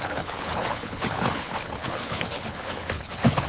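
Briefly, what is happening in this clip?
Footsteps of a group of people walking and shuffling through snow, many short, irregular steps and scuffs overlapping.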